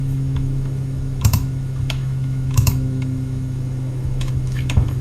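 Several faint computer mouse clicks, some in pairs, over a low steady electrical hum; otherwise near silence.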